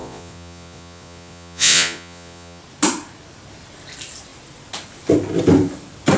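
A short hiss about one and a half seconds in and a sharp click, then a quick run of knocks and clunks about two thirds of the way through as a thermos flask is set down on a cluttered workbench.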